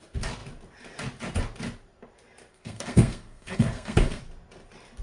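A person doing quick pull-ups on a doorway pull-up bar: a series of short straining grunts and hard breaths, with knocks from the bar in the door frame, loudest about three seconds in.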